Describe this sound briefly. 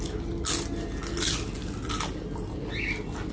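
Crisp fried papad being bitten, chewed and snapped apart by hand.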